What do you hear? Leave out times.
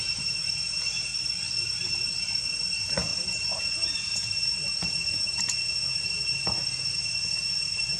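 Insects droning steadily at two high pitches over a low background rumble, with a few sharp clicks.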